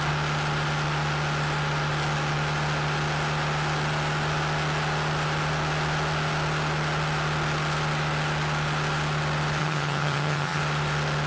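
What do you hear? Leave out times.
Honda Interceptor 700 V4 motorcycle engine running steadily at highway cruising speed, with wind and road rush over it.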